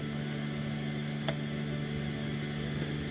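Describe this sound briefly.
A heavy vehicle engine running steadily under load as it hauls an overturned tank by a steel cable, with a few faint clicks over the drone.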